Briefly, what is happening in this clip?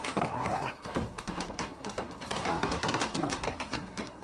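A whippet and a kelpie cross play-fighting on a wooden deck: a rapid clatter of claws and paws scrabbling and knocking on the boards in two spells.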